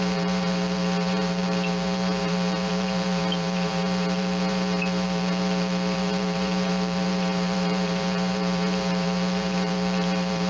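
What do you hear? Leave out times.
Steady, faint electrical hum with a row of even overtones.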